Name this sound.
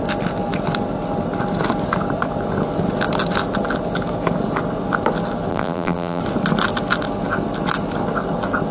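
cat eating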